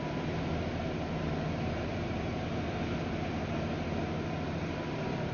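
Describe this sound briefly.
Diesel-electric hybrid drivetrain of a 2011 Orion VII transit bus running, heard from inside the passenger cabin along with road noise.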